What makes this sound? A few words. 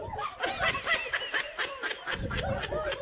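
laughter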